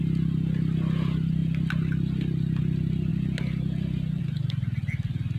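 Steady low engine hum holding one pitch, growing slightly more pulsing about four and a half seconds in, with a couple of faint clicks.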